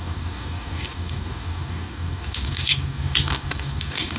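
Nail polish bottle being twisted open, its cap clicking and scraping against the bottle: a run of small sharp clicks about halfway in, the loudest one near the end.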